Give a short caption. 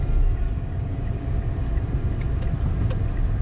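Steady low rumble of a moving vehicle, with a few faint clicks scattered through it.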